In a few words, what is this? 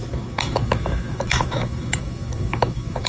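microphone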